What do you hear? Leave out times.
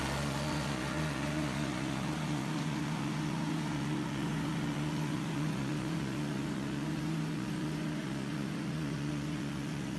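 McConnel Robocut tracked, remote-controlled flail mower running steadily at working speed as it cuts rough grass and scrub, a constant engine and flail-rotor hum.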